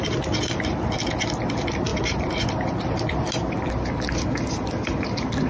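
Cat eating dry kibble: faint, irregular crunches and clicks of chewing, over a steady low room hum.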